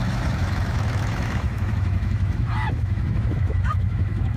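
Utility vehicle engine running hard with its wheels spinning in deep mud, a spray of mud hissing for the first second and a half. Two short shouts partway through.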